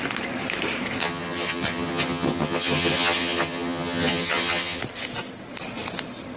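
Plastic fish-shipping bag crinkling and crackling in irregular sharp snaps as it is handled, with a busier cluster about four seconds in.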